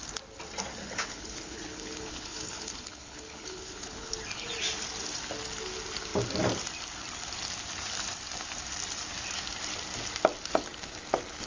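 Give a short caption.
Chopped onions sizzling in hot oil in a large pan, the onions just starting to fry. A wooden spatula stirs them, knocking and scraping against the pan.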